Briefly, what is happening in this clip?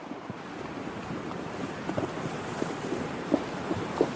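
A horse wading through a shallow, rocky creek, its hooves splashing in the water over the sound of the running stream.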